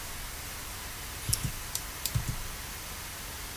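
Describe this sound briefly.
A handful of faint, scattered clicks from a computer mouse and keyboard, over a low steady hum.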